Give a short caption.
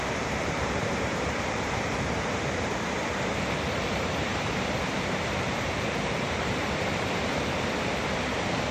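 Rapids of a forest stream rushing over boulders: a steady, unbroken rush of white water.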